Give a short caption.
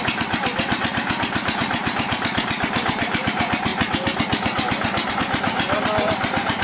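Diesel engine running steadily with a fast, even beat, driving the water pump that jets water down the well pipe to drill the hole.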